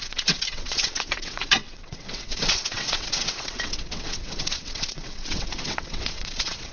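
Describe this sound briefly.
Hands scraping and scooping loose, gritty red soil.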